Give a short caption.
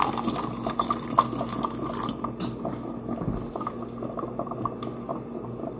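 Boiling-hot water poured from a metal pot into a tall glass, splashing and filling, with the pitch of the filling rising steadily as the water level climbs around a car engine thermostat.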